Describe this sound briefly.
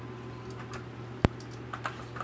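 Jack Russell terrier puppies' paws and claws pattering and tapping on a wooden floor as they rummage and knock about toys and books, in irregular small clicks.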